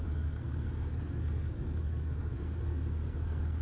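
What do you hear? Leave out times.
A large engine running steadily at idle with a deep, even drone that does not change. Faint voices sound in the background.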